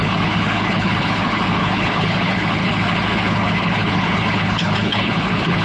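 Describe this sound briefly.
A JCB 3DX backhoe loader's diesel engine running steadily as the backhoe arm digs.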